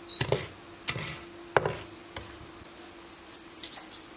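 A small bird chirping in quick runs of short high chirps, at the start and again from about three seconds in. In the first two seconds there are three knocks from a wooden plank shoving hot coals and ash aside on the floor of a wood-fired clay oven.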